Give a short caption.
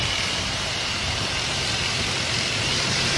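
Steady riding noise of a Honda ST1300 Pan European motorcycle cruising at about 50 km/h, heard from a helmet camera: wind and road rush over a low, even hum from the V4 engine.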